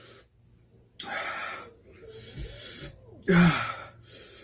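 A man breathing hard through his mouth against the burn of chilli heat: a series of sharp, breathy gasps in and out with short gaps between them. The loudest is a short voiced gasp about three-quarters of the way through.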